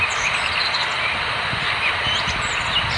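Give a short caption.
Outdoor ambience.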